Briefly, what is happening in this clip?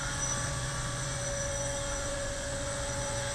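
HobbyKing HK250 electric RC helicopter in flight: a steady whine from its Turnigy motor and spinning rotors, holding nearly one pitch.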